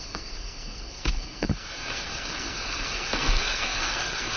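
A few knocks as kayak paddles strike the plastic hull. From about halfway, a steady rush of white water builds as the kayak runs into a riffle of rapids. The sound is muffled, heard through a waterproof camera housing.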